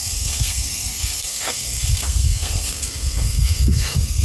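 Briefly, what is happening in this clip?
Knife peeling a raw sweet potato, with a few faint scrapes and clicks, over an uneven low rumble of wind on the microphone and a steady faint hiss.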